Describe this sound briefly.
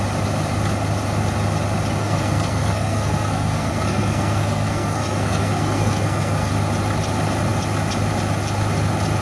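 Old Gleaner combine running steadily while harvesting oats: engine drone with the threshing machinery's rattle.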